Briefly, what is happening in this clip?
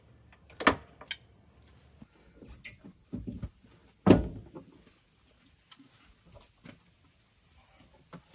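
Scattered sharp knocks and clicks of hand tools and parts being handled at a wooden basket bolted to an ATV's front rack, about half a dozen of them loud. A steady high insect drone runs underneath.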